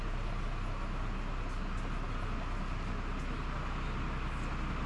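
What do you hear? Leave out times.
Truck engine running steadily to power its hydraulic crane.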